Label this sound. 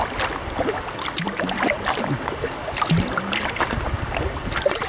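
kayak paddle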